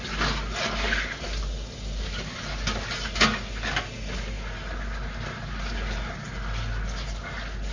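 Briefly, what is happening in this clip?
A metal oven baking tray being washed at a kitchen sink: sponge scrubbing and scattered sharp knocks and clatters of the tray against the sink and rack, over the hiss of tap water running as it is rinsed.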